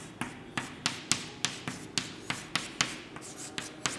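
Chalk writing on a chalkboard: a quick run of sharp taps and short scratches, about four a second, as the strokes of the letters go down.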